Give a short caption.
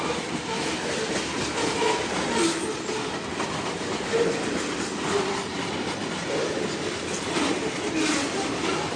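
Freight train cars rolling past at steady speed: a continuous rumble of steel wheels on rail, with scattered sharp clicks.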